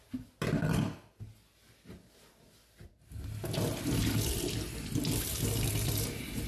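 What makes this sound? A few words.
faucet water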